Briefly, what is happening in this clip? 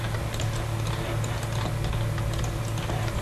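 Scattered light clicks of computer keyboard keys and mouse buttons, a few irregular taps over a steady low hum.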